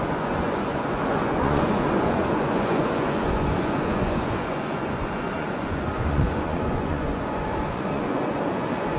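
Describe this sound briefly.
Jet engines of a Japan Airlines Boeing 737-800, CFM56-7B turbofans at climb power as it departs, a steady roar. Low gusts of wind hit the microphone throughout.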